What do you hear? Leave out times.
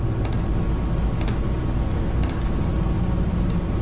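About ten faint, irregularly spaced clicks of a computer mouse, over a low steady hum.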